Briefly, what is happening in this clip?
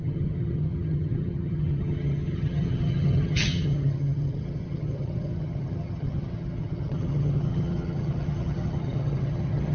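Tour bus engine running as the bus drives through city traffic, its low drone rising and falling with the bus's speed.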